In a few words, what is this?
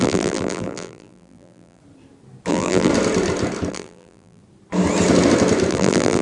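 sewing machine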